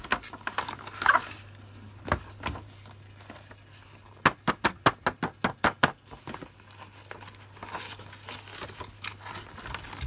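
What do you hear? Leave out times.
Fingernails tapping in quick runs on boxed-doll packaging, cardboard and clear plastic window, with a hollow ring.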